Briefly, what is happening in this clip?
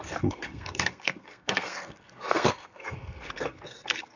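Close-miked eating of masala Maggi instant noodles: irregular slurps and chewing, with short clicks from forks against the plates.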